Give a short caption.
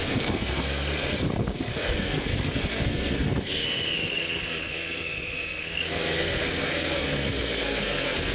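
A Frontera 4x4's engine running as it drives over a rough off-road track, its pitch stepping up and down with the throttle.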